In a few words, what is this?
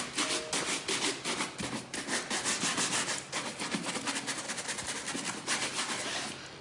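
shoe brush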